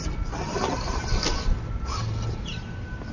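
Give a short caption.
Absima Sherpa RC crawler's small electric motor and gearbox whirring faintly in short bursts as it crawls onto the tree roots.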